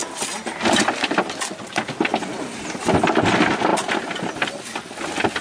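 Metal shovels scraping and digging into loose soil and throwing it into a grave: an irregular run of sharp scrapes and dull thuds of falling dirt.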